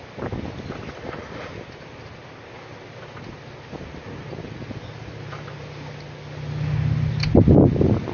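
Plastic electrical connector giving a snap and click about seven seconds in, as the Power Stroke's factory three-pin fuel rail sensor connector is pushed home onto a performance module harness. A short cluster of knocks from the hand follows it, with faint handling rustle around it. A low steady hum comes in a couple of seconds before the snap.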